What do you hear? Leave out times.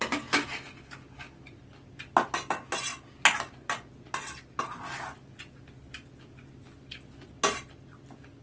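Metal spoon clinking and scraping against a brass bowl as a serving of young-radish fried rice is stirred and mixed. The clinks come in irregular clusters.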